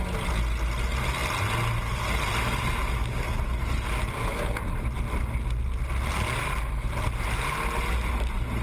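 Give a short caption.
Demolition derby car's engine running loud, heard from the car itself through a hood-mounted camera.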